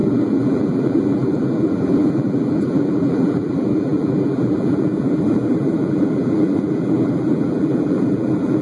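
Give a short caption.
Steady engine and airflow noise inside an airliner cabin in flight: a low, even rushing hum that does not change.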